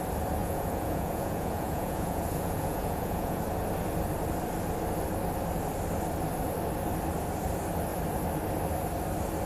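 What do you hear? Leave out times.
Paint booth's ventilation running with a loud, steady noise throughout. Over it, a gravity-feed spray gun hisses with compressed air.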